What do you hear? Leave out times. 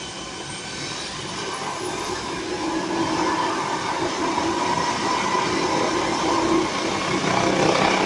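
MD 902 Explorer air ambulance helicopter on the ground with its turbine engines spooling up.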